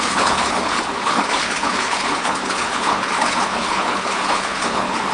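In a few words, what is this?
rain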